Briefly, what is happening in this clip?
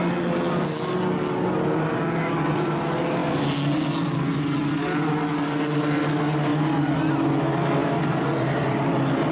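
Several Outlaw Tuner-class race cars running laps on a dirt oval, their engines droning steadily and overlapping, with no break in the engine noise.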